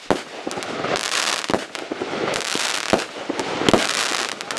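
Aerial fireworks going off: several sharp bangs of shells bursting about a second apart, the loudest a double bang near four seconds in, with stretches of crackling between them.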